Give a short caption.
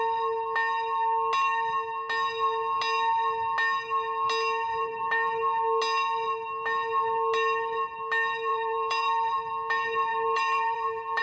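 Single small church bell tuned to a2 (a''), swinging in its turret.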